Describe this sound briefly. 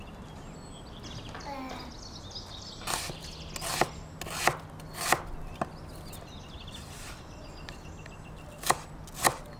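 Clanks and knocks of metal and wood as a portable gas cylinder, its hose and a ring burner are handled and a frying pan is set on the burner atop a wooden barrel.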